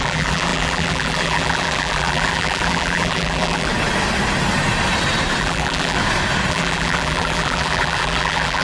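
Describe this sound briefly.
Freight train cars rolling past close by: the steady noise of steel wheels on the rails that does not let up.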